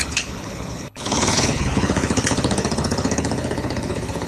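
A few sharp metal clicks of a hand wrench working on the exhaust mounting, then after an abrupt cut about a second in, a loud engine running at a steady idle with an even, rapid pulsing beat.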